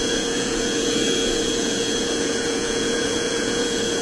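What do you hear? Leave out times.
NOVETE VT-DH003 cordless handheld vacuum cleaner switched on.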